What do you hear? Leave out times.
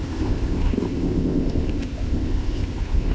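Water lapping against a plastic kayak hull, with wind buffeting the microphone as a steady low rumble and a few faint ticks.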